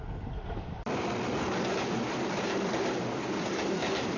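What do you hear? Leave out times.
Electric commuter train passing close by on a curve, its wheels clattering over the rail joints.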